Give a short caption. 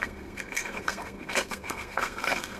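Cardboard packaging being handled.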